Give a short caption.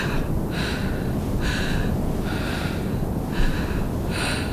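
A woman's heavy, ragged breathing.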